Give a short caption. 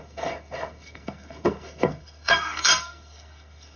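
A paint tin being opened: a few small knocks and taps.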